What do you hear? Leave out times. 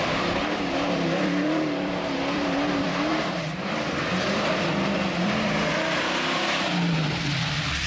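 A 640-horsepower stunt car doing donuts on wet pavement: its engine revs up and falls back over and over while the tyres squeal and skid.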